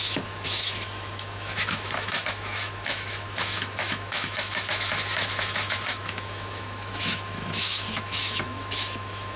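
A wide flat paintbrush scrubbing dark grey acrylic paint over a painted board in short strokes near the start and again near the end. In between comes a run of sharp clicks and taps as the brush is worked at the paint palette. A steady low hum runs underneath.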